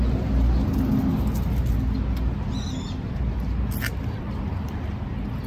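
Eurasian tree sparrow giving a few short, high chirps: one about two and a half seconds in, a sharp one a second later, and another at the end, over a low steady rumble.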